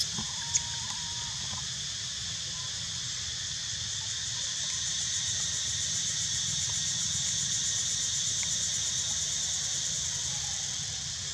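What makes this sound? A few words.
insects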